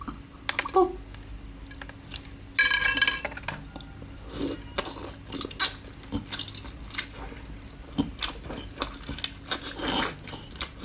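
A person biting and chewing cooked octopus, close to the microphone: irregular small clicks and smacks from the mouth, with a louder bite about two and a half seconds in.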